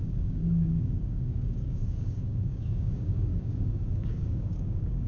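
Steady low road and drivetrain rumble inside the cabin of a Honda City e:HEV hybrid sedan driving in town traffic, with a brief low steady tone about half a second in.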